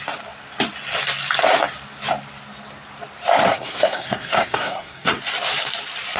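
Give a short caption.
Scissors snipping through a plastic courier pouch and its clear plastic wrap, the plastic crinkling and rustling in irregular bursts.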